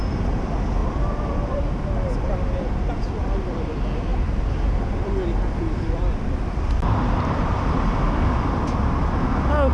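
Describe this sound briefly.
Steady city street traffic noise with passers-by talking nearby.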